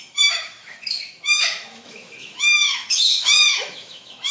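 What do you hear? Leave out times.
Young white chickens peeping.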